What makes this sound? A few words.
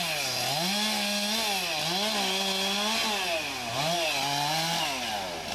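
chainsaw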